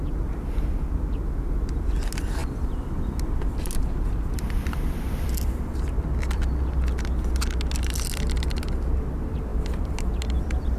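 Steady low rumble of wind buffeting the microphone, with scattered faint clicks and rustles from handling the pistol and its box.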